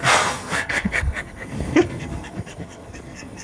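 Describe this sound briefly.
A man's stifled laughter: short breathy, panting bursts of laughing held back behind a hand, with a couple of brief louder squeaks of laughter.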